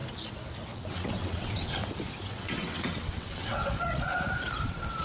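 A rooster crowing once, faint, one drawn-out call of nearly two seconds that starts about three and a half seconds in and drops slightly at the end.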